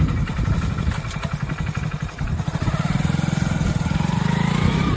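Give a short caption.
Small commuter motorcycle's engine running as the bike rides along a road.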